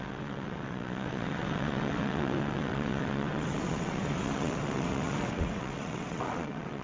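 Forklift engine running steadily under load, with a higher hiss joining for about two seconds midway.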